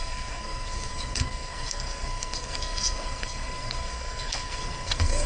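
Trading cards being handled: a few faint clicks and taps as cards are shuffled, then rustling near the end as a hand reaches into the cardboard hobby box for a foil pack.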